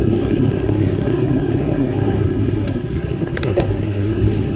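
A small engine running steadily at a low drone, with a few faint clicks about three and a half seconds in.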